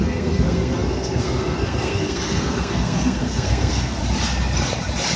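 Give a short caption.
Canadian Pacific freight train's double-stacked container well cars rolling past at speed: a steady rumble and clatter of steel wheels on the rails.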